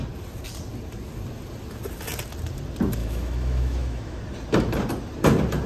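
Plastic-wrapped bar stools being slid across a pickup truck's bed and lifted in, with a low scraping rumble midway and two sharp knocks near the end as they are set down.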